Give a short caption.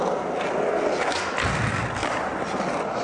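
Skateboard wheels rolling and pushing along a smooth concrete floor, with several heavy thumps of the board popping and landing spread through the run.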